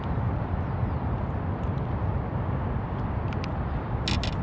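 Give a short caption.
A sand bass being brought in and landed on a kayak.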